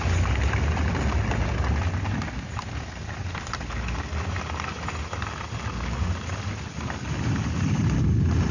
Soundscapes > Nature
Rain pattering upon leaves. The occasional sound of thunder as well. Recorded in Ohio.